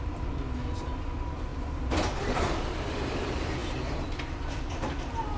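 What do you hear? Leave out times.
Dubai Metro train running, heard from inside the car.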